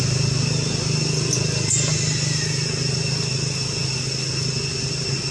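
A motor running steadily nearby, a continuous low rumble, with a steady high-pitched whine above it.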